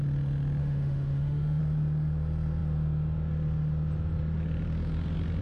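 Engine of an off-road vehicle running steadily while it drives over sand, heard from on board. The drone holds an even pitch and steps up slightly about one and a half seconds in.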